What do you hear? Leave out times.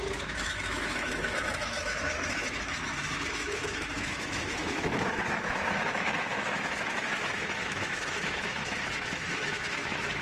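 Tube ice harvested from a tube ice machine, the ice tubes pouring from the outlet chute and clattering continuously into a plastic basin over the machine's running noise.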